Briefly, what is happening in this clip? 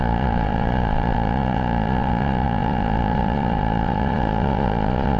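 Formula Vee race car's air-cooled Volkswagen flat-four engine running hard.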